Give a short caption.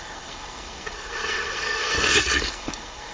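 A faint sip of hot coffee from a metal mug.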